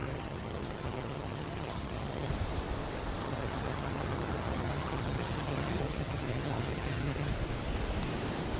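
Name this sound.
creek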